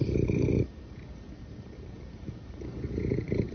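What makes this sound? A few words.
cat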